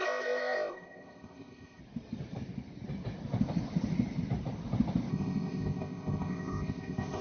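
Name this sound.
passenger train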